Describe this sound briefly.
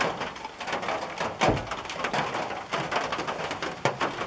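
Rain drumming on a tin roof: a dense, continuous patter of drops on the metal, swelling and easing a little in strength.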